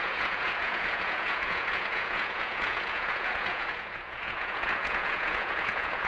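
A large audience clapping in steady applause, easing briefly a little past the middle.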